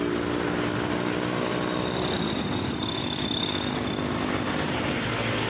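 Small motorcycle engine running in road traffic, its pitch dipping and rising again about two seconds in.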